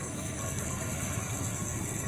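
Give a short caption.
Night insects trilling in a steady, finely pulsing high chirr, over a low steady rumble.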